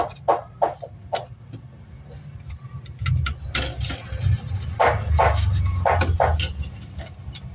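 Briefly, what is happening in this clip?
Irregular light clicks and knocks from handling an LCD TV's power-supply board and its plastic wire-harness connectors, in clusters with short pauses, over a low steady hum.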